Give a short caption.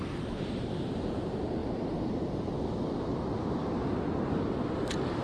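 Ocean surf breaking and washing up a sandy beach, with wind buffeting the microphone; the wash swells and eases slowly.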